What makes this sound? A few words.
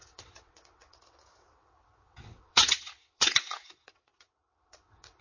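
rifle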